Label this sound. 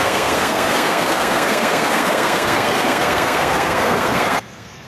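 stream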